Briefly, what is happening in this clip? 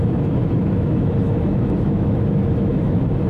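Cabin noise inside an Airbus A320 on descent for landing, heard from a seat over the wing: a steady drone of the engines and rushing air, with a steady low hum running through it.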